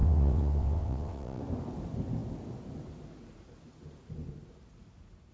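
A low sustained drone stops about 1.2 s in, leaving a sampled thunderstorm: rain hiss and low rolls of thunder fading out to silence at the close of an ambient intro track.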